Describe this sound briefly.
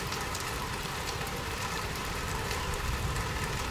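Steady rain falling.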